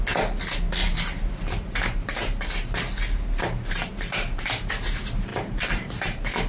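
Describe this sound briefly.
Tarot deck being shuffled by hand: a long run of light, irregular card flicks and slaps.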